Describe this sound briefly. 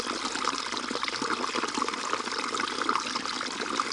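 Water trickling down a small rock waterfall into a garden pond.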